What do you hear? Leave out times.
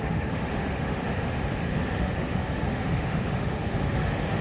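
Steady low rush of ocean surf and wind on the microphone, even throughout with no separate wave crashes.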